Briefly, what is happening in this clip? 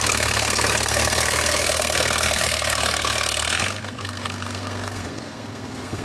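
Farmall 300 tractor engine working while pulling a disc harrow.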